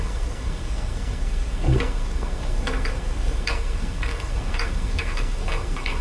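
A threaded fitting being screwed by hand into a shallow-well pump, giving faint, irregular clicks and ticks that begin about one and a half seconds in, with one dull knock at the start of them.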